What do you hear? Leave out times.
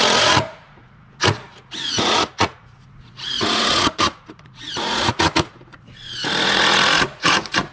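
Cordless drill driving deck screws into wooden deck boards.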